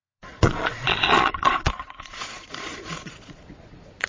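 A camera being knocked over and falling to the ground: a quick clatter of knocks and scrapes for about a second and a half, the sharpest knock just under two seconds in. Then fainter rustling and one more sharp click near the end.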